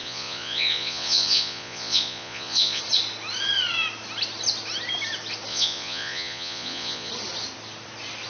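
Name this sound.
monkey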